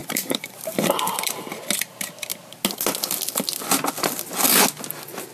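Fingernail scratching and picking at clear packing tape on a cardboard box: short scrapes and clicks, with a louder rip of tape tearing loose about four and a half seconds in.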